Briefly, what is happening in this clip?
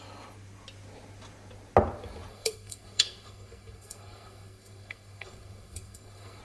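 A spoon clinking and scraping in a glass honey jar.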